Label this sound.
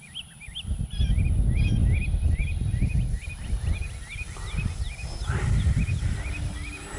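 wind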